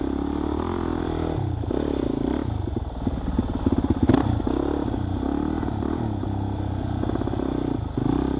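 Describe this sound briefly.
Dirt bike engine running under load as it is ridden over a rough trail.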